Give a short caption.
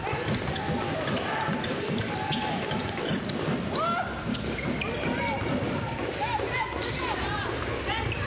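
Game sound from an indoor basketball match: a ball bouncing on the wooden court amid players and spectators calling out, echoing in a large hall.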